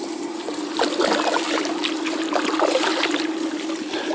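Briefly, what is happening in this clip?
Water splashing and trickling at the surface as a hooked carp thrashes close to the bank while it is played, in short irregular bursts over a steady hum.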